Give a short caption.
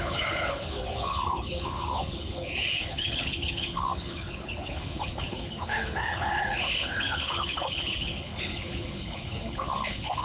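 A flock of chickens, hens and roosters, clucking and calling in short scattered calls as they feed.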